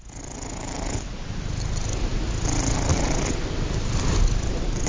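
Domestic cat purring close up while being stroked, a steady rough purr that swells in waves every two to three seconds.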